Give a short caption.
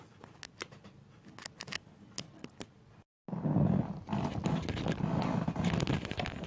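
Handling noise from a phone and a clip-on lavalier microphone.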